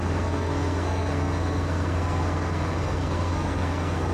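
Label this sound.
tugboat engine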